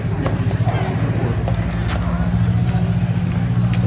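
Light, irregular clicks of a plastic ball hockey ball being stickhandled on a plastic sport-tile court, over a steady low hum.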